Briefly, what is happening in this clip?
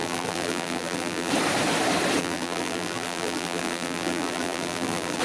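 Shallow rocky forest stream running steadily over stones.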